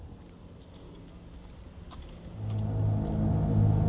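A low rumbling noise, then about two and a half seconds in a loud, deep, steady drone swells up and holds at one pitch.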